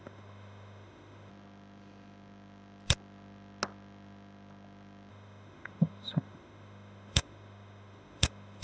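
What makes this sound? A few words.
keyboard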